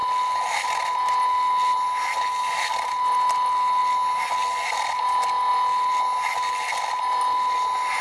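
Benchtop drill press running with a steady whine, with a short rasp about once a second as the bit cuts through metal square tubing.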